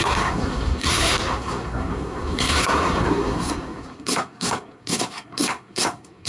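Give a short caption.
Knife chopping leeks on a cutting board: a few sharp strokes with rustling between them.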